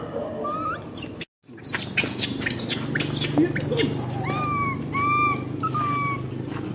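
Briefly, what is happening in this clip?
Baby macaque crying: short, high, repeated coo-like whimpers, a dozen or so spread through, with a few sharp clicks between them.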